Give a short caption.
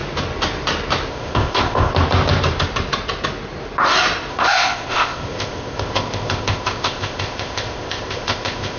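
Chef's knife rapidly chopping parsley finely on a plastic cutting board, a quick, even run of light chops. A few short, louder scrapes of the blade on the board come in between.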